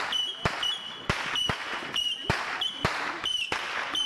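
Consumer fireworks going off on the ground in quick succession: sharp cracking bangs about three a second over a steady high whistle that dips briefly with each bang.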